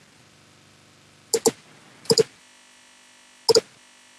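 Computer mouse clicks: three quick pairs of clicks, the first two pairs close together and the third about a second later.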